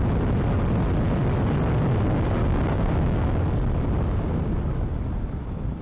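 Loud wind noise buffeting a motorcycle helmet camera's microphone at highway speed, with engine and road noise underneath. It cuts in suddenly and eases off near the end as the bike slows.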